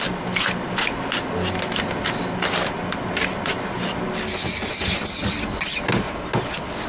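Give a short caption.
Bristle brush and hand tools working a leather hiking boot: scattered light taps and rubbing strokes.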